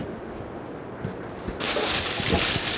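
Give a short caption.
Packaging being handled.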